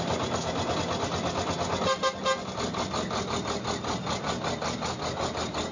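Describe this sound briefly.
Heavy rally truck diesel engine running close by, with a fast, even beat for much of the time and a steady low hum at other times.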